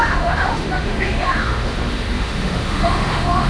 Diaohe Market, Zhongzheng Dist., Keelung City - in the market
Traffic Sound, Vendors, Walking in the market